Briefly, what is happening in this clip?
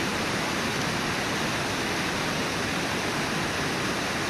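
Rushing river water at a waterfall, a steady even noise that does not change.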